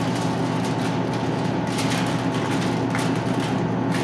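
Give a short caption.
Aluminium foil crinkling in short, irregular bursts as a laulau bundle is wrapped and folded by hand, over a steady mechanical hum.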